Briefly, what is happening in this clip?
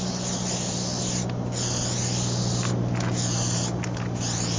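Aerosol spray paint can hissing in repeated bursts of varying length, with short gaps between strokes.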